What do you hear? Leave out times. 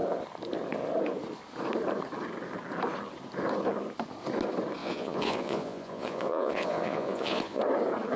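Puppies growling as they tug at a stuffed teddy bear, the growls coming in short overlapping spells, with scattered sharp clicks and scrapes on the paving stones.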